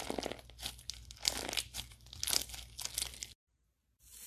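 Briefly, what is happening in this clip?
Hands squeezing and kneading crunchy slime, with dense, irregular crackling and popping.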